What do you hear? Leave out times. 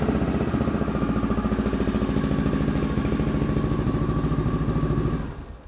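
Honda FT500 Ascot's single-cylinder four-stroke engine, warm, idling steadily with an even beat.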